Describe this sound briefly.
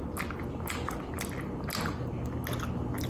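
Close-up chewing of a soft mochi.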